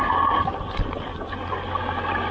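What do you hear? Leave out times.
Muffled water sound picked up by a camera held underwater in shallow water, with scattered small clicks and knocks as the mosquito net is worked over the stones.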